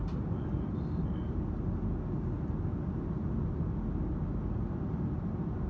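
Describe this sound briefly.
Steady roar of a jet airliner's cabin in flight.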